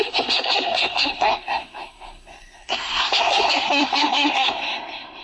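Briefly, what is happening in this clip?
Laughter in two bouts of quick, rhythmic laughs.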